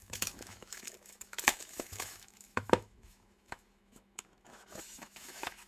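Packaging of a Panini Court Kings trading-card box crinkling and tearing as it is opened by hand, in irregular crackles with a few sharper snaps.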